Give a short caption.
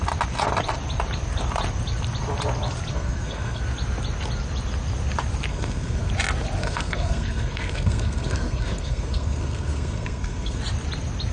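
Cats eating cooked rice from a metal tray.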